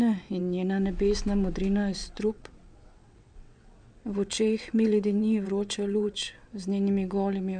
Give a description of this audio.
reading poem Pošast ali Metulj? (Mostru o pavea?), Pier Paolo Pasolini